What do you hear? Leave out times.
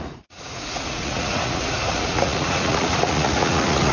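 Rail-yard noise of railroad switching.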